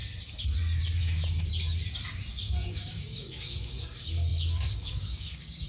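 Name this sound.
rooster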